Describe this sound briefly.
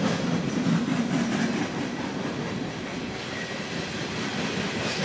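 Empty coal hopper cars of a freight train rolling past, a steady loud rumble and rattle with clickety-clack of wheels over the rail joints.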